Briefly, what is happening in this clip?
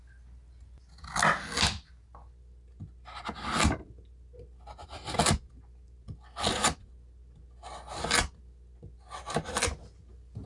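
Victorinox chef's knife cutting through raw carrots and meeting a wooden cutting board.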